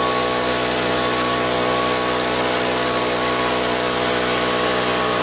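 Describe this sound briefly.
Small petrol engine of a garden power tool running steadily at speed.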